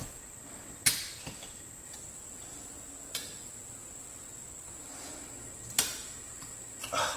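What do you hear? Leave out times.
A knife blade cutting and prying at hardwood flooring.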